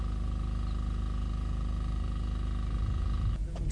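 An engine running steadily: a low drone with a fast, even pulse and a faint steady tone above it, cutting off abruptly just before the end.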